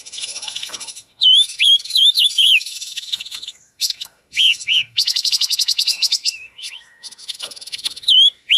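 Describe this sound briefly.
Silver-eared mesia singing: repeated phrases of quick slurred whistles alternating with fast, buzzy trills, in bursts separated by short pauses.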